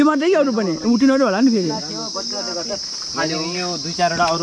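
Steady high-pitched insect chorus, with people talking loudly over it for the first couple of seconds and again near the end.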